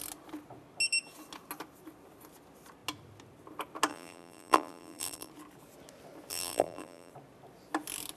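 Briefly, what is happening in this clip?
Torque wrench ratcheting in short, uneven runs of clicks as the throttle body bolts are tightened to 16 foot-pounds.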